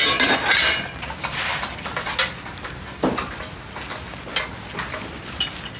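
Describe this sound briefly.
Breakfast being handled in a kitchen.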